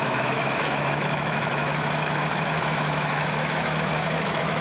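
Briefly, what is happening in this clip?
Diesel engine of a Super Stock pulling tractor running steadily while the tractor sits hooked to the sled, waiting to start its pull.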